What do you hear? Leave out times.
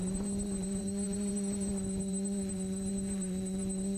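TBS Discovery quadcopter's brushless motors and propellers running in flight, heard from the GoPro on its frame: a steady hum whose pitch wavers with throttle.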